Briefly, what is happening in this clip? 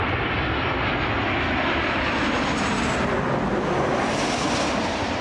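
Jet engines of a Boeing 737 passing low overhead on short final.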